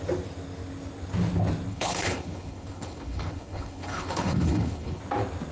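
Knocks and plastic clatter of a computerized embroidery machine being handled on a wooden workbench as its embroidery unit is shifted: a louder rattle a little over one and a half seconds in, then several more separate knocks near the end.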